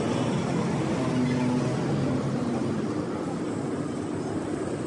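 A steady low rumble of background noise, with faint voices.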